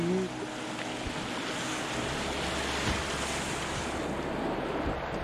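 Rushing, churning river water as a kayak runs a whitewater riffle: a steady, loud hiss of broken water around the boat. A few dull knocks are heard, and there is a short, loud vocal cry near the end.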